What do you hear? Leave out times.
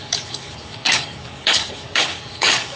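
Chopping strokes of a hand-held blade cutting through stalks of bamboo grass.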